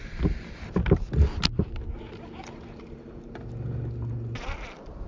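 Gear handling on a bass boat: a few sharp knocks and clicks in the first two seconds, then a faint steady electric hum from the trolling motor for about three seconds, with a brief rush of hiss near the end.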